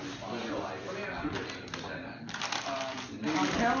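Indistinct talking in a small room, with a few brief rustling or handling noises in the middle.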